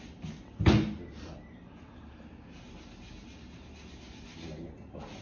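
Hand-sanding the end of a wooden 4x4 post with a sanding block, in quick back-and-forth rubbing strokes about three a second. There is one sharp, loud wooden knock about half a second in, and the strokes stop for a while before starting up again fainter near the end.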